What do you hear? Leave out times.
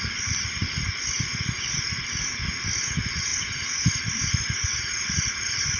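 Steady background hiss with a high, evenly pulsing chirr running through it, and scattered faint low bumps.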